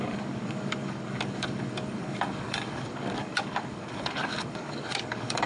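Scattered light clicks and ticks of wires and connectors being handled while the wiring inside an RV rooftop air conditioner is tidied, over a steady low hum.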